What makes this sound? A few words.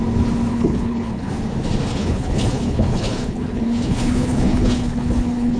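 bus engine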